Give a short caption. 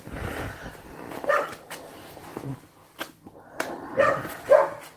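A dog barking on and off, mixed with a man's voice, with irregular sharp sounds throughout.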